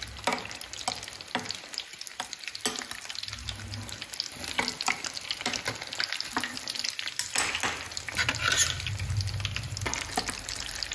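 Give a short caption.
Breaded mac and cheese pieces deep-frying in hot oil in a stainless steel pot: a steady crackling sizzle.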